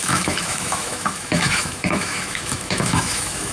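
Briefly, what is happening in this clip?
A wooden spoon stirs shrimp, crab pieces, fish and chopped vegetables frying in palm oil in a pot, with irregular scrapes and light knocks against the pot over a steady sizzle.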